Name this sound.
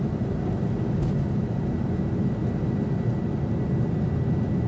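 jet engine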